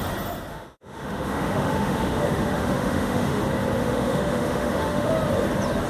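Steady rain noise, a continuous hiss with no distinct events, that cuts out for a moment about half a second in and then resumes.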